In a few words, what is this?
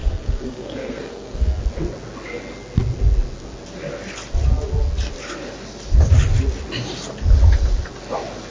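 thumps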